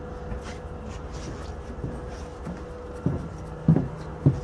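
Footsteps on a boat's deck: a few dull thuds, about half a second apart, in the second half, over a faint steady hum.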